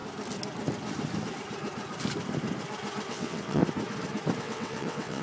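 Engine of a motorized outrigger boat (bangka) running steadily, heard from on board over a rush of wind and water noise.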